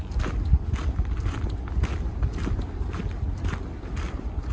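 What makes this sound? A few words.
footsteps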